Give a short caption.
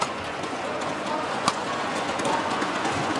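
Badminton rally.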